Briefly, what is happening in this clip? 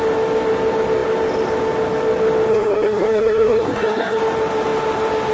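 Neoteric hovercraft running under way, a steady high-pitched drone from its engine and fan over a constant rush of air.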